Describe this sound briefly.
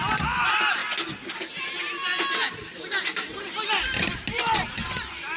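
Players' voices shouting and calling across a football pitch during play: short, drawn-out calls, some high-pitched, with no clear words. Several sharp knocks are mixed in.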